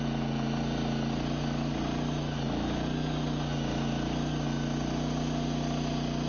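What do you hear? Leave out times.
Engine of a ride-on shed mover running under load.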